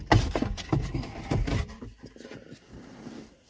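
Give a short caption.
Plastic instrument-cluster bezel of a Ford F-150 dash being pried off with a trim pry tool: an irregular run of clicks and snaps as the retaining clips let go.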